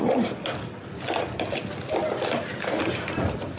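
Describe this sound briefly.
Hands handling bubble-wrapped parts, cables and a plastic bottle: irregular rustling with small clicks and light knocks.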